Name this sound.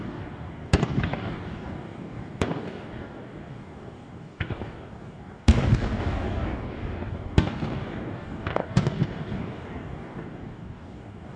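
fireworks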